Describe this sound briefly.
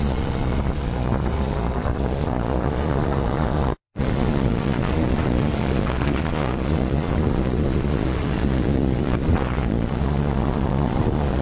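Loud wind rush on the microphone of a moving sport motorcycle, with the engine's note underneath rising and falling in pitch as the throttle changes.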